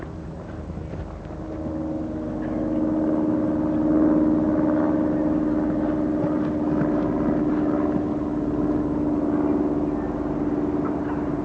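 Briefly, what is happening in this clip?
A show-jumping horse's hoofbeats on turf over a steady low drone.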